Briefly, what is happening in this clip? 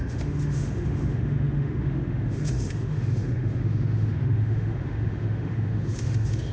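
A steady low rumble, with a few brief faint clicks.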